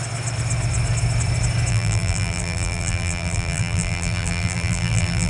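Diesel locomotive engine of an approaching, still unseen train: a low, steady hum that grows gradually louder.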